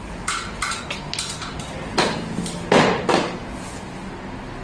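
Xiangqi pieces clacking onto the board as moves are played: a few light clicks in the first second and a half, then sharper clacks about two and three seconds in, the one near three seconds the loudest.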